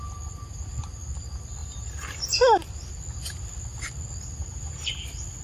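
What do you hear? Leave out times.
Steady, faint, high insect drone.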